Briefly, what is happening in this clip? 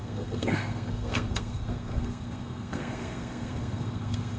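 New outer belt weatherstrip being pressed down along the top edge of a Mazda RX-8 door, snapping onto the door flange in a few sharp clicks.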